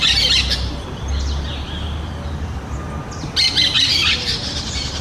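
Orange-chinned parakeet calling in two bouts of rapid, shrill chatter, one at the start and one about three seconds in.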